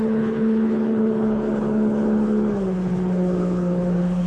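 Motorboat engine running at a steady speed, easing down to lower revs about three seconds in, then cutting out abruptly near the end as the boat is shut down on arrival.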